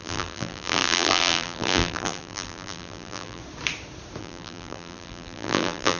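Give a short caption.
Scissors cutting the packing tape on a cardboard box, with cardboard scraping and knocking as the box is handled. Irregular clicks and short rasps.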